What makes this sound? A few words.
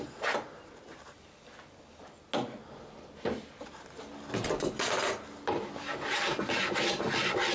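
woodworking hand tool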